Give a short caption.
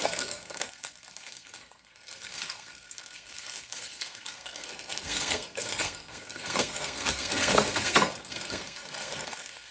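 Plastic packaging crinkling and rustling in irregular bursts, with small knocks, as a statue figure is unwrapped and taken out of its box.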